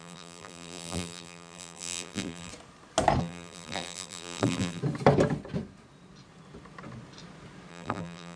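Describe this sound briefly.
Cordless drill running in short bursts.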